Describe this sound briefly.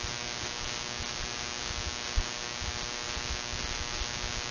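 Steady hiss with an electrical mains hum running under it, and scattered faint low thuds.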